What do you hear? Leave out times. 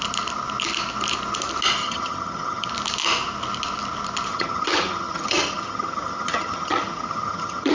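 Cardboard and plastic packaging being handled and pulled off a plastic microwave popcorn popper: irregular crinkles, scrapes and light taps, with a steady faint hum underneath.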